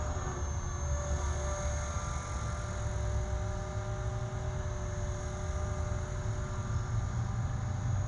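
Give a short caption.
Blue Ray 450-size electric RC helicopter flying, its motor and rotor giving a steady whine that wavers slightly in pitch, over a constant low rumble.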